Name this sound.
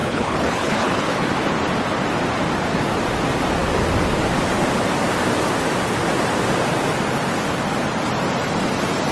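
ocean waves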